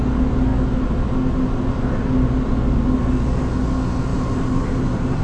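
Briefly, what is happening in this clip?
Steady low machine hum.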